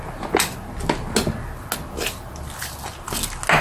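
Sticky, foamy slime being stretched and kneaded by hand, giving scattered sharp wet pops and clicks, with the loudest cluster near the end.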